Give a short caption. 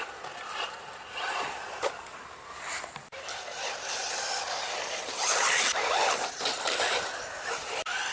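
Radio-controlled buggy driving hard on pavement: its motor whines, rising and falling in pitch as it accelerates and lets off.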